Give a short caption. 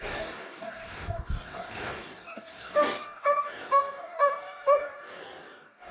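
Hunting dogs barking and yelping.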